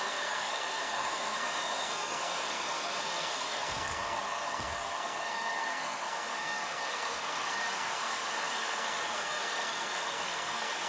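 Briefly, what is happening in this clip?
Handheld hair dryer blowing steadily, a rush of air with a steady high whine over it, used to dry a dog's coat.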